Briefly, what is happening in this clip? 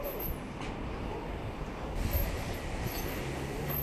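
Wind rushing over the camera microphone and mountain bike tyres rolling on asphalt, with a few knocks and rattles over bumps.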